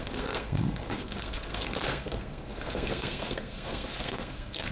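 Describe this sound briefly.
A plastic courier mailer bag crinkling and tearing as it is opened by hand. There are irregular crackles.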